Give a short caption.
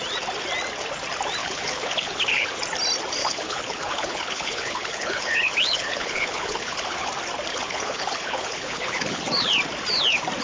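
Steady trickle of running water, with birds chirping over it.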